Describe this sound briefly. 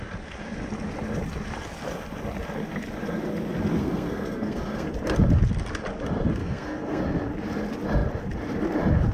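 Mountain bike rolling fast over a rooty dirt trail: tyre rumble with frequent uneven knocks and rattles from the bike, and wind buffeting the microphone.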